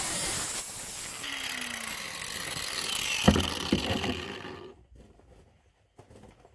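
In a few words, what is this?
power tool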